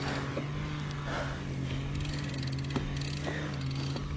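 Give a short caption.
An engine running steadily at a low, even pitch, with a few light clicks over it.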